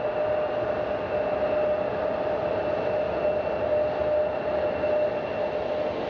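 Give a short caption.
Jet airliner engines running with a loud, steady rush and a whining tone.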